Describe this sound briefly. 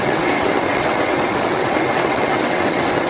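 GE/Fitchburg horizontal spline and pinion hobber running, its gear train giving off a steady mechanical clatter with a constant high whine over it.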